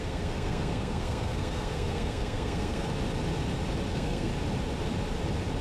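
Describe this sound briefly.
Steady road and engine noise of a car driving, heard from inside the cabin.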